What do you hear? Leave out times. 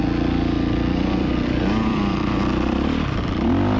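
Dirt bike engine running as it is ridden along a trail, heard from the rider's helmet.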